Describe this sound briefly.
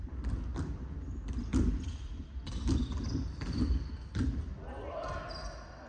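Basketballs bouncing on a hardwood court, with many sharp bounces throughout, echoing in a large arena. Players' voices call out over the bouncing.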